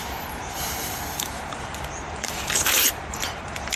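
Biting into a soft, juicy plumcot (a plum–apricot hybrid) close to the microphone: two short bite sounds about two and a half and three seconds in, over a steady low background noise.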